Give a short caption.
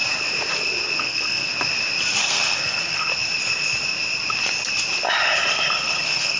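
Insects in the forest making a steady high-pitched drone, with a few brief soft noises and one sharp click over it.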